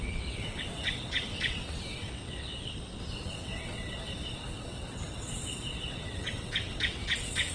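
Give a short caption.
Forest ambience: a steady high-pitched insect drone.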